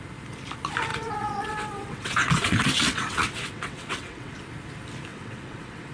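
A corgi and a cat face off: a short whining cry that falls slightly in pitch, then a loud, rough, noisy vocal outburst lasting about a second.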